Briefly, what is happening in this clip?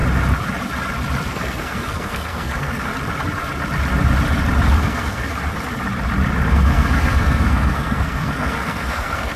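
Yamaha V225 V6 two-stroke outboard running steadily at trolling speed.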